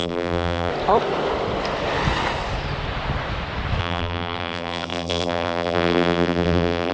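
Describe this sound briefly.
Wind buffeting the microphone over shallow sea water lapping, with a steady low hum of a distant motorboat underneath.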